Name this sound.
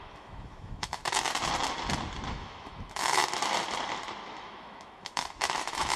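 fireworks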